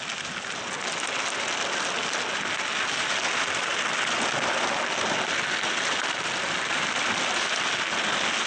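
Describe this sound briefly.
Cannondale mountain bike's tyres rolling over a dry dirt single-track: a steady hiss, with a few sharp knocks from bumps.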